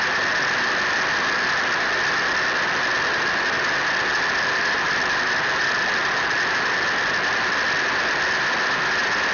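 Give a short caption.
The B-25 Mitchell's two Wright R-2600 Twin Cyclone radial engines droning steadily, heard inside the bomber's nose compartment.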